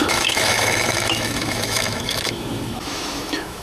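A bicycle chain breaker tool being worked on a road bike chain: a few faint, short metallic clicks over a steady hiss. The hiss stops after about two and a half seconds.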